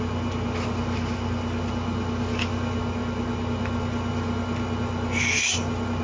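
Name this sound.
hum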